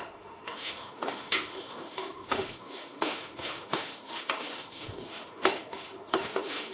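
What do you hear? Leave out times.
Slotted steel spoon stirring pottukadalai (roasted split chickpeas) as it dry-roasts in a stainless-steel kadai: rapid, irregular scraping and clinking of metal on metal.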